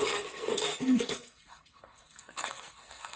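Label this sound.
zipper tape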